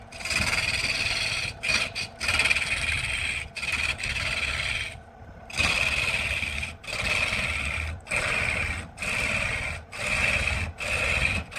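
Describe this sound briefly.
A turning tool cutting a spinning cedar blank on a wood lathe: a continuous rough shaving scrape, broken by many short breaks as the cut is interrupted.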